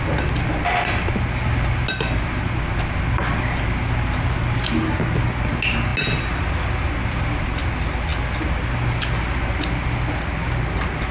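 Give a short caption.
Metal spoon clinking and scraping against a plate of food.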